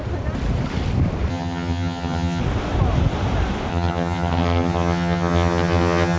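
Steady rushing of ocean surf mixed with wind buffeting the microphone, growing a little louder in the second half.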